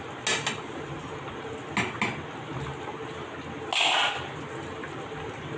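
A metal spatula clinks a few times against the metal pot of boiling soup, then a louder clatter about three and a half seconds in; a faint steady bubbling runs underneath.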